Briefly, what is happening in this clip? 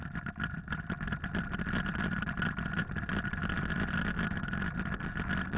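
Mountain bike riding down a snowy track, heard from the bike- or helmet-mounted camera: a loud, steady rushing noise of wind on the microphone and tyres rolling, with a constant high hum.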